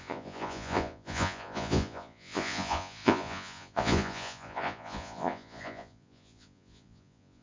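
Kitchen handling sounds while preparing pikliz: a run of knocks, clatters and rustles of ingredients and containers being handled, which stops about six seconds in.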